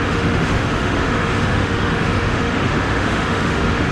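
Steady drone of running machinery: a constant even noise over a low rumble, with a steady mid-pitched tone in it.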